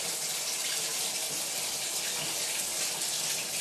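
Water running steadily into a bathtub.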